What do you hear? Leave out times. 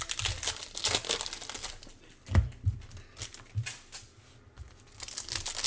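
Wrappers of 2023 Certified NFL trading card packs being torn open and crinkled by hand, in several bouts. Several short, low thumps come between the bouts.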